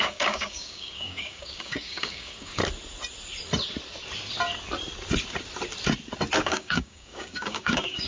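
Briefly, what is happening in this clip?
Irregular sharp chops and knocks on bamboo, struck many times at an uneven pace.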